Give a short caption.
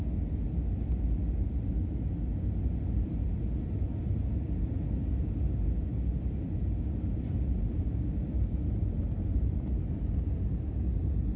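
Inside the cabin of an Airbus A321 on its descent to land: the steady low rumble of the engines and the airflow past the fuselage, even throughout.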